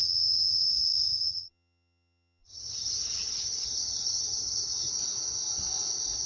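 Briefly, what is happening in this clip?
Steady night chorus of crickets and other insects, a continuous high trill that drops out briefly a few times.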